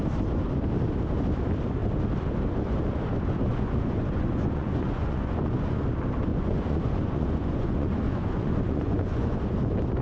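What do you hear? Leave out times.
A steady low rush of tyre and wind noise from a car driving along a highway.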